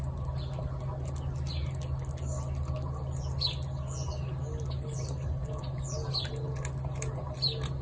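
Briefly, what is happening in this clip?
A tabby cat eating wet food from a plate, with many small wet clicks and smacks of chewing.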